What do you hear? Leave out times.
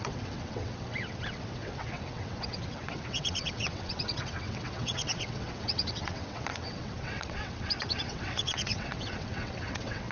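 Lesser whistling ducks calling: short, high whistled notes in quick runs, faint and scattered, over a thin steady high tone.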